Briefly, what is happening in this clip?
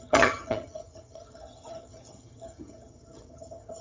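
A wooden spatula knocking and scraping against the bottom and side of a stainless steel pot as a little oil is spread around. There are a few sharp clacks.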